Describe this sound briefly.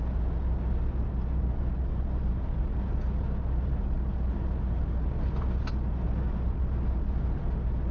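Scania R450 truck's 13-litre straight-six diesel engine running steadily at motorway cruise, heard from inside the cab as a low drone over tyre and road noise.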